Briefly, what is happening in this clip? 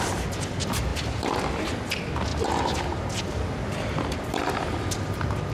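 Tennis rally on a hard court.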